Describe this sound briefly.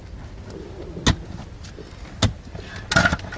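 A handful of sharp knocks and clinks of hard objects, irregularly spaced.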